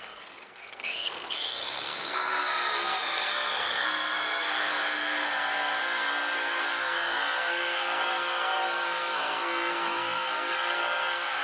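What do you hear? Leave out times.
Makita grinder-polisher spinning a buffing wheel loaded with brown Tripoli compound against an aluminum fuel tank, cutting out a light scratch.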